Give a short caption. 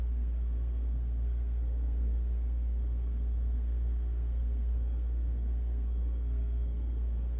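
A steady low rumble that holds level throughout.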